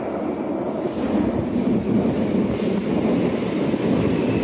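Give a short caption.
Berlin U-Bahn H-series train pulling out of an underground station.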